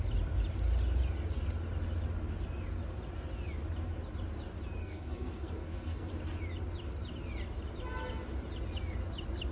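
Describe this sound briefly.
Steady low rumble under a light background hiss.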